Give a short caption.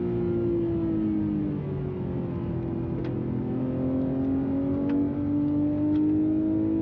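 Porsche 991.2 GT3 RS's naturally aspirated flat-six engine heard from on board the car at speed, its pitch climbing under acceleration and dropping again, over and over, as the driver goes up and down through the gears.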